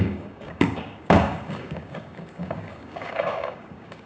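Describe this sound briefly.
Hard plastic vacuum-cleaner attachments, the hose handle and floor nozzle, knocking and clicking as they are handled and fitted together.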